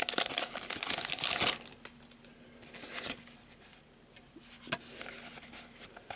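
Foil Pokémon booster pack wrapper crinkling and tearing open for about two seconds, followed by softer rustles as the cards are slid out of it and handled.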